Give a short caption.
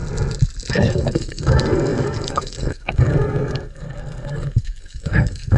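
Underwater water-movement and handling noise picked up by an action camera: irregular swirling surges with a few sharp clicks, separated by short gaps.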